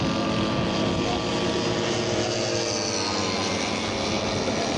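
Piston engine of a large radio-controlled scale model aircraft running at low throttle as the model taxis on grass. The engine note drops slightly about two seconds in.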